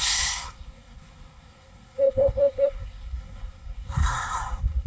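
Eurasian hoopoe calling: one quick series of four evenly spaced low hoots, 'oop-oop-oop-oop', a little before halfway. Two short bursts of hissing noise come near the start and a little past halfway, over a low rumble.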